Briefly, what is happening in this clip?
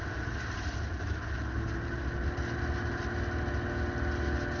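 Small off-road vehicle engine running steadily while driving through snow, over a constant rush of wind and snow noise.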